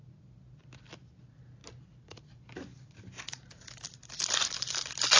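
A few faint ticks of cards being handled. Then, from about three seconds in, a trading-card foil pack wrapper crinkles and tears as it is ripped open, loudest near the end.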